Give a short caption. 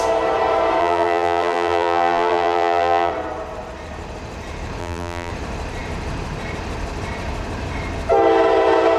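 Norfolk Southern GE AC44C6M diesel locomotive approaching at the head of a freight train: a low engine and rail rumble underneath.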